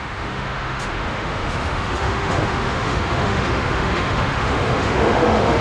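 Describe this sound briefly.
A train approaching on the track: a steady low running noise that grows gradually louder.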